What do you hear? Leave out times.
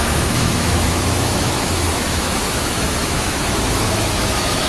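City street traffic noise: a steady hiss with the low rumble of passing vehicle engines rising and falling.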